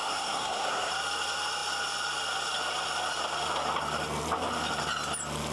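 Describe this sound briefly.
Excavator engine running steadily while its Robi Multi Master screening bucket works, with fine soil pouring out through the screen. The sound starts abruptly.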